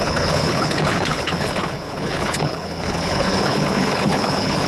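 Cabin sound of a Jeep driving a muddy off-road trail: the engine runs steadily under a wash of noise. A few sharp knocks and rattles come about a second in and again between two and three seconds in.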